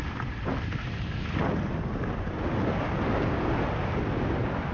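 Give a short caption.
Wind buffeting an action camera's microphone while descending a snow slope at speed, a loud continuous rumble, with the hiss and scrape of edges on snow swelling through each turn.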